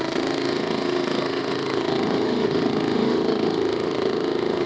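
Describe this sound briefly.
Small outrigger fishing boat's engine running at a steady speed, an even drone that does not change.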